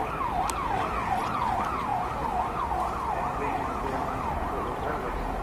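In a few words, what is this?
siren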